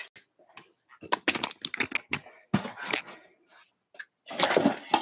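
Paper sheet rustling and crackling in irregular bursts as it is handled and set down.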